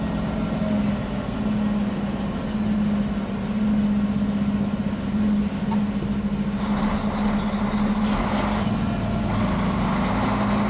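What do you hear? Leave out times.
Road-vehicle engine drone and road noise heard from inside a moving cabin at motorway speed. A steady low hum runs throughout, and tyre hiss swells several times.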